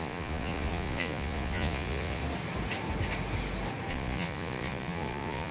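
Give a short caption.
Steady noise at a steel teppan griddle where okonomiyaki cabbage mounds are cooking.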